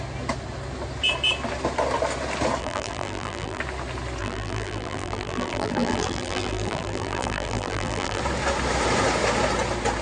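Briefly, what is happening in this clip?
Heavy diesel machinery engine running steadily.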